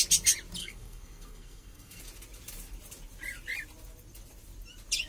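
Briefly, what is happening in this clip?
Cockatiel calling.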